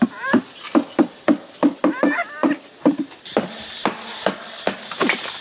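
Hatchet chopping into a standing tree trunk, a quick steady run of sharp wooden strikes, about three a second.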